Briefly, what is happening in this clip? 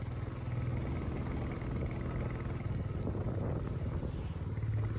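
Royal Enfield Himalayan's single-cylinder engine running steadily while the motorcycle is ridden along the road, carrying a rider and two pillion passengers.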